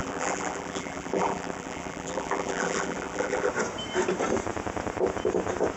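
Wooden staves and splines slid and pressed together by hand: light scraping and rubbing of wood on wood, with a sharp wooden knock about a second in and a few quick knocks near the end as the pieces seat.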